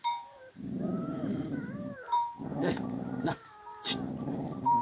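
Tibetan mastiff growling in low rumbles, in three bouts, with a few sharp clicks between them.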